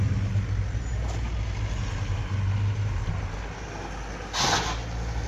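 Land Rover Discovery 4 engine running at low revs, a steady low hum, as the vehicle crawls up rock ledges. About four and a half seconds in there is a short, loud rush of noise lasting about half a second.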